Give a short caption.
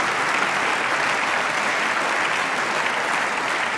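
Sustained applause from a large assembly of members of parliament clapping.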